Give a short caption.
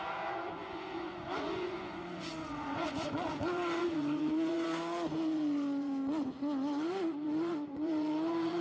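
Porsche 997 GT3 rally car's naturally aspirated flat-six engine running hard at high revs. Its pitch dips briefly and climbs again several times.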